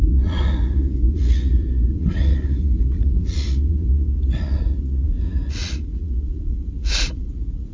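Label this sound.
breathing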